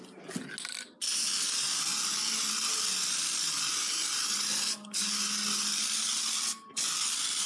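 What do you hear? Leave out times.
Air-fed paint spray gun spraying.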